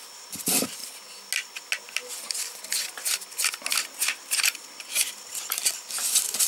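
Small irregular clicks and light scrapes of a small screwdriver and fingers working the plastic casing of a mobile phone as it is taken apart, several to the second.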